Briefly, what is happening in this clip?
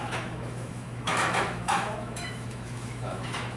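Long metal spoon scraping and clinking in a stainless steel soup bowl.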